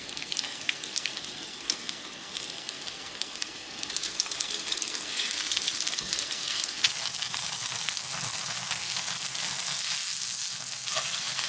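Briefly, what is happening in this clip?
Chijimi batter with shrimp and green onion sizzling in hot oil in a frying pan, with a spatula scraping the pan as the pancake is turned. The sizzle is louder and softer in stretches that change abruptly.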